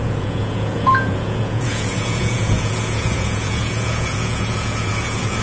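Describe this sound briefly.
Small DC gear motors of a voice-controlled robot car running, driving it backwards.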